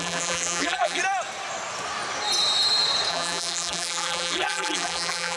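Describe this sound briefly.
Indoor basketball game: a ball bouncing on a hardwood court and several short high squeaks of sneakers, under constant echoing voices and occasional shouts from players and spectators.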